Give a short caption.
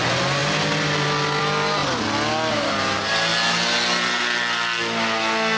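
Hovercraft's swapped-in engine running hard under load.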